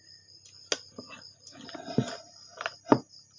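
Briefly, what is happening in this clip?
A spoon and hands clinking and knocking against a ceramic bowl now and then.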